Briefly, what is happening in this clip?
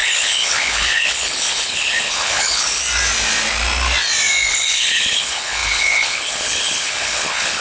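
Angle grinder with a thin cloth buffing wheel polishing a welded metal staircase joint, running loud and steady with a rough rubbing hiss and a high motor whine.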